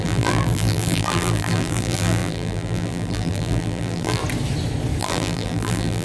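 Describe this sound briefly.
Badminton rally: sharp cracks of rackets striking the shuttlecock, several at uneven spacing, over a steady low rumble.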